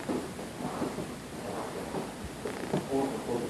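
A low voice speaking quietly in short, broken phrases, with a longer phrase a little after two and a half seconds in.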